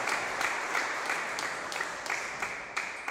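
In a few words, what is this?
applause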